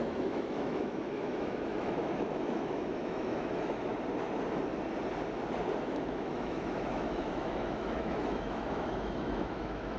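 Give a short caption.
New York City subway trains (R143 and R160 cars) running through an underground station.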